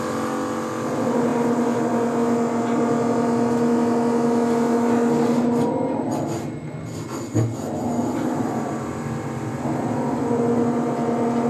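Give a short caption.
Potain MCT88 tower crane's electric drive motors whining in steady, layered tones, heard from the operator's cab while it lifts and slews a load.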